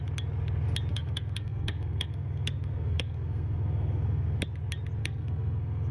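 Trigger-start propane hand torch's igniter clicking over and over, two to four sharp snapping clicks a second, without the torch lighting. Under it, the steady low hum of a car engine idling as it warms up.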